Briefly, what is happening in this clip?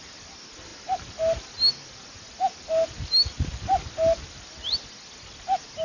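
A bird repeating a low two-note call.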